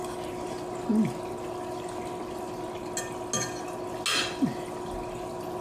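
Mukbang eating sounds: chewing, with short falling hums about a second in and just after the loudest moment, a sharp clink of cutlery on the plate. A steady hum runs underneath.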